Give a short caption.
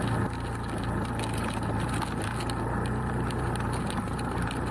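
Beta Alp trail motorcycle's single-cylinder engine running steadily under load on a rocky climb, with a constant clatter of stones and chassis rattles over it.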